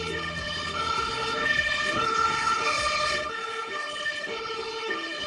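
Two-tone siren on a Magirus aerial ladder fire engine, switching between a high note and a low note about every half second. A low engine rumble runs under it for the first half.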